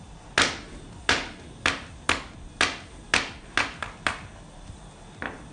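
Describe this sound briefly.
Hammer striking heated aluminium pieces stacked on a metal cylinder used as an anvil.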